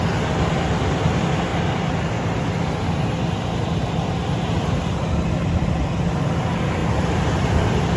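Truck engine idling steadily under an open hood, a constant low hum with an even rush of noise over it.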